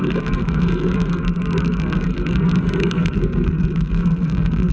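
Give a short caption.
Steady wind rush and road rumble picked up by an action camera on a road bike being ridden, with a constant low drone and scattered small knocks from the road surface.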